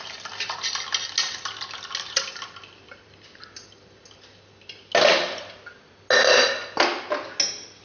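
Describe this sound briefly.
Boiled chicken soup being poured from an aluminium pressure-cooker pot through a wire strainer into a bowl.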